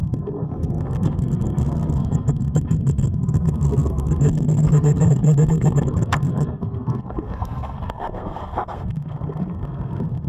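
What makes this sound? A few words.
underwater noise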